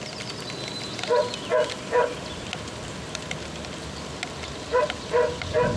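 A dog barking: three short barks about a second in, then another run of barks near the end.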